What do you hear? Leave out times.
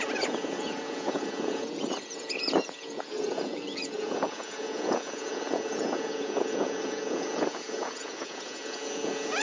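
A flatbed tow truck's winch and engine working under load to drag a mud-stuck Chevrolet Equinox up onto its bed.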